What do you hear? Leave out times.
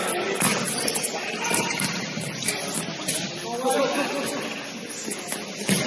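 Futsal game sounds on an indoor court: players' distant shouts.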